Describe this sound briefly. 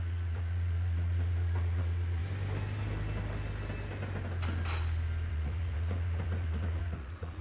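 Heavy tracked tank's engine running.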